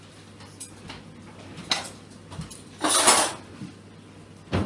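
Dishes and cutlery clattering: a few light clinks, a louder clatter lasting about half a second around three seconds in, and a sharp knock near the end.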